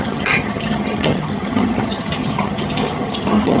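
Instant noodles being slurped and eaten, small wet mouth sounds with a few light ticks, the sharpest about half a second in.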